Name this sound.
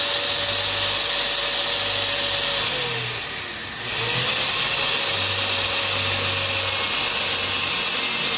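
power tool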